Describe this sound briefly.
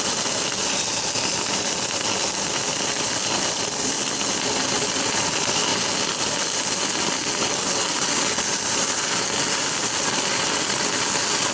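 Thick slices of black pork sizzling steadily on a hot cast-iron grill plate.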